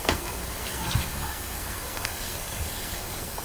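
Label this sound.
computer keyboard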